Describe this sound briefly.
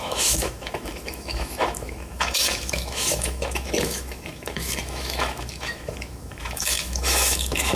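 Close-miked eating of saucy instant noodles: wet slurps as noodle strands are sucked in, chewing, and frequent small clicks of chopsticks against a plate.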